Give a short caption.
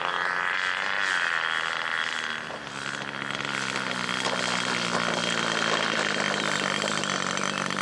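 Super Tigre G-60 single-cylinder two-stroke glow engine of a large radio-controlled model airplane running in flight. Its pitch slides down and up, and its loudness swells and fades as the plane passes and the throttle changes.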